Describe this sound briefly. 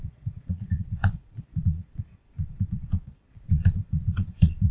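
Typing on a computer keyboard.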